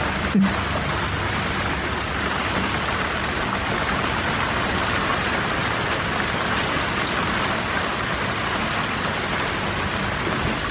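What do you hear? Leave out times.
Steady rain falling.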